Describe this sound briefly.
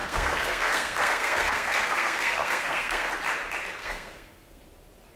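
Audience applauding in a hall.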